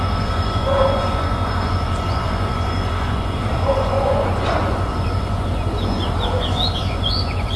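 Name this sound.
ambience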